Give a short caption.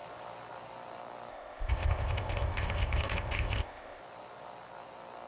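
Keyboard typing.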